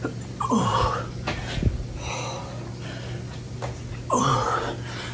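A man breathing hard through a burpee set, with two loud, falling grunting exhales about a second in and again near the end, and a dull thud of body or feet hitting a floor mat in between.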